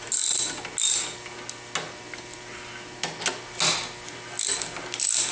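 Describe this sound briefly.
Ratchet wrench clicking in two quick runs as it is swung back and forth on the connecting-rod cap bolts inside the compressor crankcase.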